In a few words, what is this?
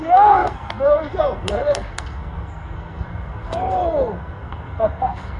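clapping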